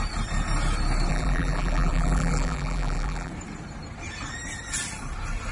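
Dump truck's diesel engine running as the truck moves slowly, swelling about one and a half seconds in. About four and a half seconds in there is a short hiss of its air brakes.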